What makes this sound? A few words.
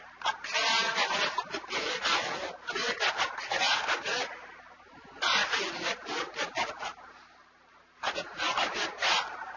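speech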